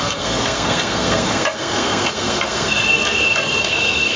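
Sliced onions and peppers sizzling on a large flat griddle (tawa) while metal spatulas scrape and clack against it as they are stir-fried. A steady high-pitched tone comes in about three seconds in.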